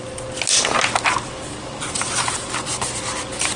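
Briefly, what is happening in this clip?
Magazine pages being turned by hand: paper rustling and flapping.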